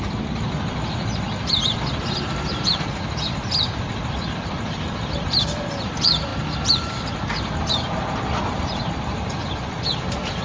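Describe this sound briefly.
Low, steady rumble of a distant CNG Peterbilt garbage truck running as it works down the street.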